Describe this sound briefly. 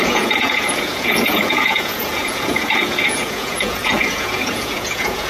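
Claas Variant 480 RC round baler's hay pickup running.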